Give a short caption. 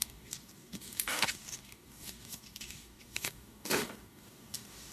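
Trading cards being handled and slid into thin plastic sleeves: a faint, irregular run of short rustles, scrapes and clicks of plastic and card stock.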